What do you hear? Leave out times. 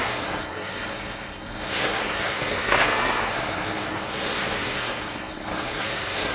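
Ice rink sound with irregular swishing scrapes of skate blades on the ice over a steady background hiss.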